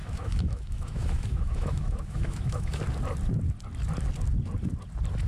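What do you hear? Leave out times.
A Labrador retriever panting as it walks, picked up by a camera harness on its back, with heavy low rumbling and knocks from the harness jolting at each step.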